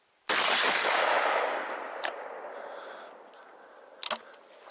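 A single shot from an IZh-43 side-by-side double-barrelled shotgun, loud and sudden, its report rolling away over the next couple of seconds. Two fainter sharp clicks follow, the second of them doubled.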